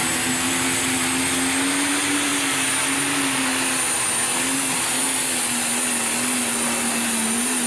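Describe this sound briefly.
Pro stock pulling tractor's turbocharged diesel engine held at full throttle under load as it drags a weight-transfer sled down the track. It is a loud, steady drone at a near-constant pitch.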